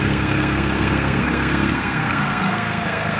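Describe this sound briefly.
Four-stroke outboard motor pushing an inflatable boat at speed, running steadily, with water rushing past in the wake.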